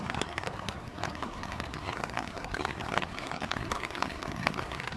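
Raindrops striking a surface close by in irregular clicks, over a low steady rumble. Near the end a low whine begins to rise in pitch as the Ichibata Electric Railway 3000 series electric train starts to pull away.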